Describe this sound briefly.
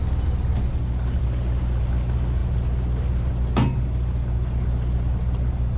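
Boat engine running steadily, a constant low drone.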